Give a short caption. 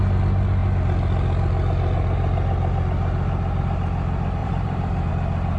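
Pickup truck engine idling steadily, a low, even exhaust rumble.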